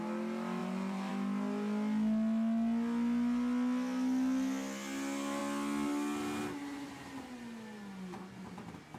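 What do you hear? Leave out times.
Toyota AE86's 4A-GE four-cylinder with individual 47mm throttle bodies at full throttle on a chassis dyno.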